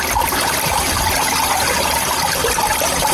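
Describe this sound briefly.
Water from a stone fountain block running down its face and splashing onto a metal drain grate and wet pebbles: a steady trickle and splash.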